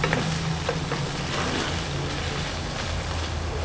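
Minced beef frying and sizzling in a stainless steel pan on a wood-fired kitchen stove, stirred with a wooden spoon that gives a few light scrapes and ticks against the pan in the first second or so.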